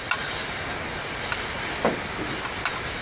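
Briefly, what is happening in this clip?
A small stainless steel pot clinking as it is handled.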